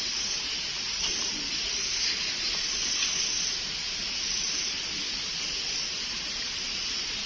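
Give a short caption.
Water sloshing and trickling as hands work a fish trap down into a shallow creek.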